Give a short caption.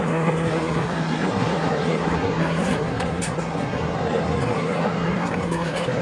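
Electric motors and gearing of a Carson RC cable excavator whirring steadily as its boom lowers and the clamshell grab is winched.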